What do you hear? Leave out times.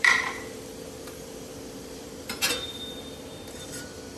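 Metal spatula clinking against a metal wok.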